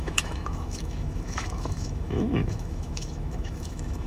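A man chewing and biting into jerk chicken, with small wet clicks of the mouth, and a hummed "mm" of approval twice, at the start and about halfway through.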